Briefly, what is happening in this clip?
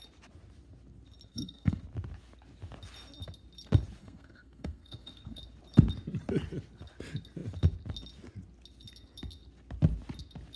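A small dog play-fighting with a person's hand: its collar tag jingles over irregular scuffles and bumps.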